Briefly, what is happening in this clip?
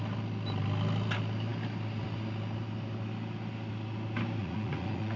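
Diesel engines of a JCB 3DX backhoe loader and a dump truck running steadily at a working idle, a steady low hum with a few light knocks.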